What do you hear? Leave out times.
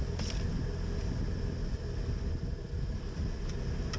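Toyota Fortuner's diesel engine and tyres rumbling as it drives a rough, rutted bush track.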